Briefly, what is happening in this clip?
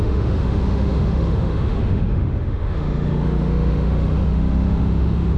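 Honda NC750X's parallel-twin engine heard onboard while riding, its revs rising and falling with the throttle and gears, with a couple of brief dips in the sound.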